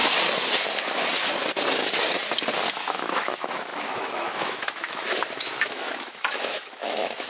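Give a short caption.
Snow crunching and scraping under skiers moving through deep snow, a steady rough noise studded with many sharp crackles and clicks.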